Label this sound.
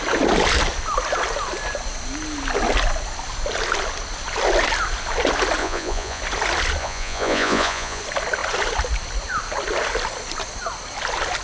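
wading footsteps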